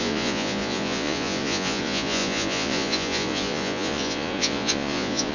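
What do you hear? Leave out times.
A truck engine idling steadily, with sharp metallic clicks from a threaded towing pin being fitted into a truck's front tow coupling.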